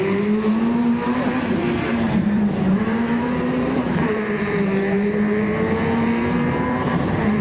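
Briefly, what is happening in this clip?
Peugeot 106 rally car's four-cylinder engine at high revs under hard acceleration. Its pitch climbs and drops back several times at gear changes.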